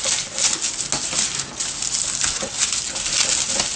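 Fingers picking and rubbing dry, papery skin and dead leaf material off amaryllis bulbs in a pot of loose potting soil: irregular crinkling rustles with a few small clicks.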